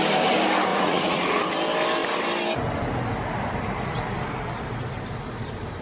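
Palm sugar syrup sizzling and bubbling in a hot wok while a spatula stirs and scrapes it, a bright crackling hiss. About two and a half seconds in it drops abruptly to a softer, duller bubbling over a low hum.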